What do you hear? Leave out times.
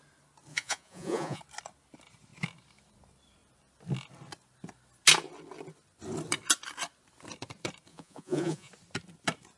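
Screw-top lids being twisted tight onto glass jars: a run of about a dozen short, uneven scrapes of lid threads grinding on the glass, with sharp clicks as lids seat and jars are handled.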